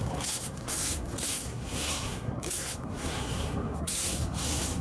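Fingers scraping and crumbling a dry, cracked crust of sand-cement: about half a dozen short, gritty crunches.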